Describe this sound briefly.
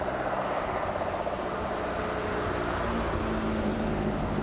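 Classic Ford cars driving off one after another. A Mk1 Ford Cortina's engine revs up through the gears in three rising pulls, each cut off by a gear change.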